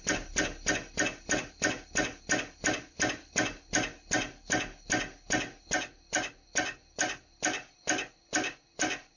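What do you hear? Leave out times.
Metal-on-metal strikes as a new connecting-rod bolt is driven into the rod.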